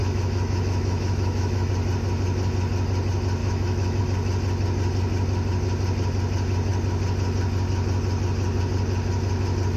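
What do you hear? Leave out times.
Alstom diesel-electric locomotive 4226 idling steadily, a low, even engine hum that holds throughout.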